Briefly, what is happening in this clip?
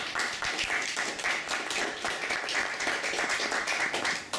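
A small group of people applauding with hand claps.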